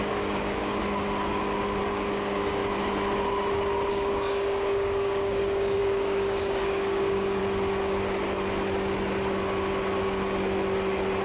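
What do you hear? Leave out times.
Interior running sound of a Seibu 2000 series field-chopper-controlled electric train, heard in the motor car: a steady hum from the traction motors and gearing over the rumble of wheels on rail, the hum's pitch drifting only slightly.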